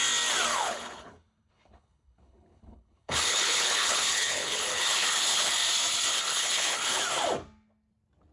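Makita 18V cordless circular saw cutting through a plastic 55-gallon drum, a loud, dense whine of blade through plastic. It stops about a second in, starts again abruptly about three seconds in, and winds down near the end.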